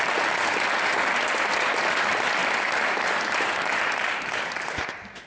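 Audience applauding, then dying away near the end.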